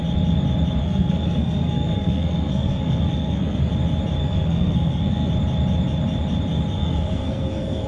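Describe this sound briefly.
Steady low rumble with a faint high whine and hum at the landing of a Schindler 3300 AP machine-room-less passenger lift while the car is called and arrives.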